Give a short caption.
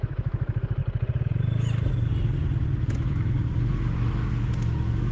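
Kawasaki Ninja 1000's inline-four engine running as the motorcycle is ridden, heard from on board.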